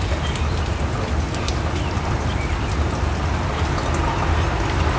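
Steady rain with many scattered drops ticking, over a low steady hum.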